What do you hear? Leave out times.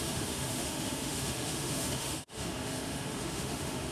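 Fried rice with vegetables sizzling steadily in a hot pan as it is stirred with a spatula.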